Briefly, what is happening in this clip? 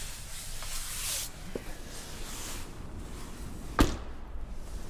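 Rustling movement as someone climbs out of a Tesla Model 3.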